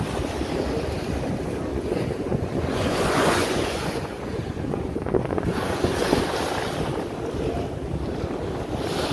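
Wind buffeting the microphone over the wash of harbour water on the open deck of a moving Star Ferry, a steady rushing that swells about two and a half seconds in and again near the end.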